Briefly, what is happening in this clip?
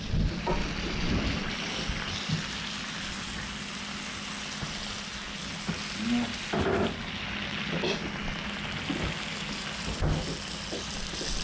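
Beer sizzling and steaming on the hot plate of a George Foreman electric grill under whole lobsters: a steady frying hiss.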